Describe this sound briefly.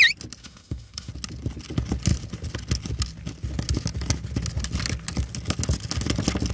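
Eastern rosellas in the nest give more than a dozen short, sharp, high chirps at irregular intervals, over the scuffling and scratching of their feet on nest debris and boards.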